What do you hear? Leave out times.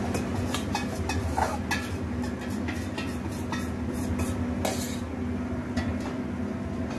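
Marinated chicken being tipped and scraped out of a steel bowl into a metal kadai: repeated clinks and scrapes of metal on metal as the bowl knocks the pan.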